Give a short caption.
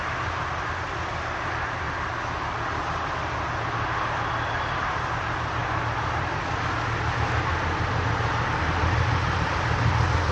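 ČD class 749 diesel-hydraulic locomotive approaching on the line with a steady rumble.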